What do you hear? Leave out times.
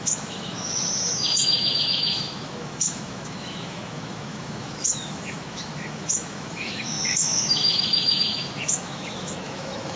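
Birdsong from a looped nature-sound track: sharp high chirps and a short buzzy trill.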